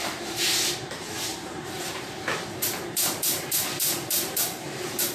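A short hiss near the start, then a quick run of about eight sharp taps, roughly three a second, over a steady low hum, as the welder works a stainless-steel tube joint by hand with the TIG arc off.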